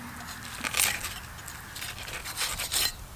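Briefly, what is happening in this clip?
Cleaver-style knife cutting through a roast rabbit and a leg being torn off by hand: a series of short tearing and scraping sounds, with the blade meeting the wooden cutting board.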